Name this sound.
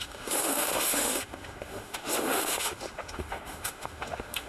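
noodle slurping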